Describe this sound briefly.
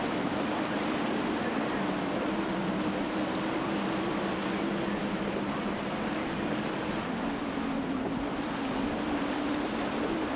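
Boat engine running at speed, a steady drone over a loud rushing hiss of spray and waves.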